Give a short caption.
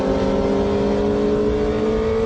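Yamaha motorcycle engine accelerating hard.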